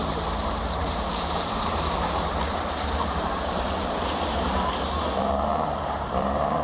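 Engines running with a steady low drone, with people's voices coming in over it in the second half.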